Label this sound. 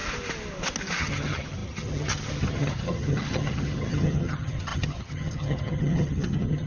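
skis on snow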